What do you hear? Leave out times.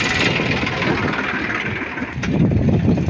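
Tractor engine running as it hauls a loaded trolley.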